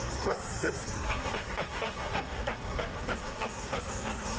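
A dog panting quickly and evenly, about four breaths a second, after two short sounds falling in pitch near the start.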